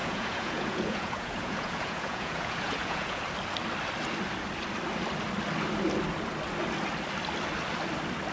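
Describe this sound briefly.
Steady rushing wash of water and wind along a tidal river.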